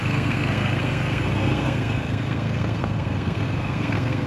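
Motorcycle engine running steadily, its pitch holding level throughout.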